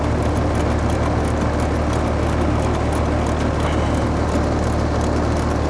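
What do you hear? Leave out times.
Split-system AC condensing unit running steadily, its scroll compressor and condenser fan giving an even hum, while the liquid-line service valve is being closed to start a pump down.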